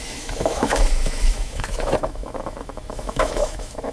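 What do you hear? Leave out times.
Hands picking up and turning over a taped, plastic-wrapped cardboard case.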